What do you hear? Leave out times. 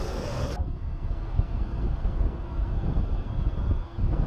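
Wind rushing over a camera mounted on the outside of an electric Tesla Model S at highway speed, with tyre and road noise.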